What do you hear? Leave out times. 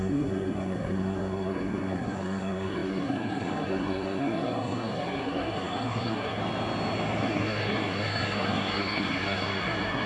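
Jet engines of a FedEx Boeing 767-300F freighter on approach to land: a steady rush with a high fan whine that grows as the aircraft comes closer.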